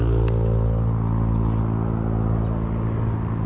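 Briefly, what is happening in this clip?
Motor vehicle engine drone.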